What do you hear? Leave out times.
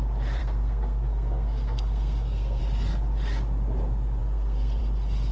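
Hand work on leather.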